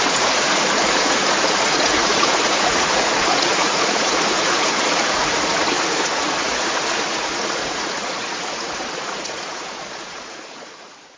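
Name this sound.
stream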